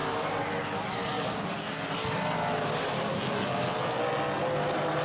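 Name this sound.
race car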